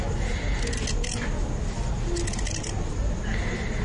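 Scissors cutting slowly through a strip of stiff buckram: faint, crisp snips in a cluster about a second in and again a little after two seconds.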